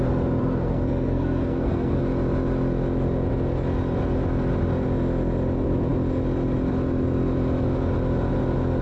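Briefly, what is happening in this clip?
Linhai 500 ATV's single-cylinder four-stroke engine running under way.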